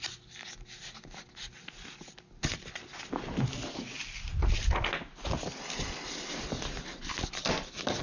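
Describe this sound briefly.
Sheets of printer paper rustling and crinkling as pages are shuffled and turned by hand.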